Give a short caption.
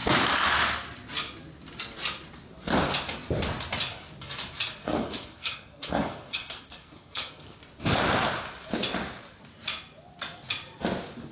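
Rifle shots on a covered firing line, each sharp crack echoing briefly.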